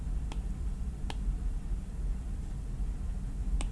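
Steady low hum of background noise with three faint, sharp clicks spread through it: fingertip taps on the iPad's glass screen.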